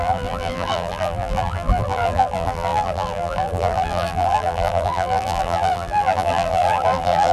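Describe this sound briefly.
A large flock of Bewick's swans calling all at once, a dense chorus of overlapping calls that never lets up.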